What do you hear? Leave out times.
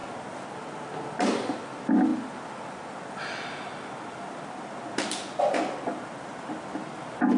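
Wooden chess pieces set down on a wooden board and chess clock buttons pressed during a blitz game: a scattering of sharp wooden knocks and taps.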